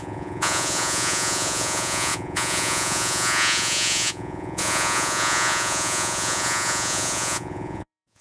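Airbrush spraying a base coat of paint with a steady hiss. The trigger is released three times, briefly each time, while the compressor's steady hum runs on beneath. Both stop a little over seven and a half seconds in.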